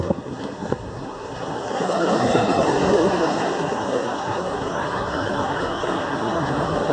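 Wind buffeting the phone's microphone over the rush of sea waves: a steady rushing noise that swells about one and a half to two and a half seconds in.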